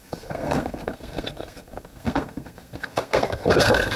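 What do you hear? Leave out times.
Cardboard and plastic packaging being handled.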